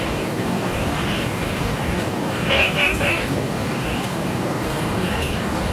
Frog chirping, Heavy rain
Zoom H2n MS+ XY